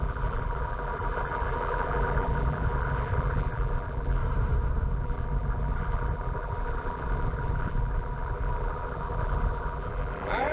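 Wind rushing over the microphone on an electric bike cruising at about 27 mph, as a steady low rumble. A constant high whine from the 750 W rear hub motor runs under it, held at a fixed speed by cruise control.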